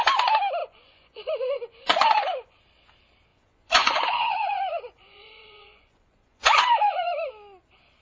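A series of loud cries every one to two seconds, most of them sliding down in pitch.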